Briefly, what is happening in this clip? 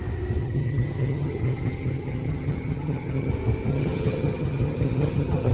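Seibu 2000 series electric train pulling away, heard from inside the car.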